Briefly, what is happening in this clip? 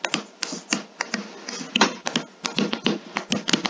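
Stylus tapping and scratching on a tablet screen during handwriting: an irregular run of light, sharp clicks.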